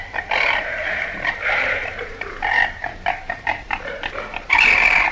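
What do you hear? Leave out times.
Babirusa calling: a rapid run of short grunts broken by louder, longer calls.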